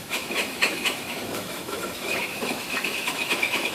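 Wire whisk beating icing sugar and orange juice into a glaze in a ceramic bowl, the wires scraping and clicking against the bowl in quick, rhythmic strokes.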